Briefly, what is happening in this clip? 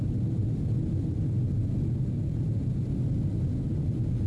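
Boeing 767-300 turbofan engines and runway noise heard from inside the cabin during the takeoff roll: a loud, steady low noise.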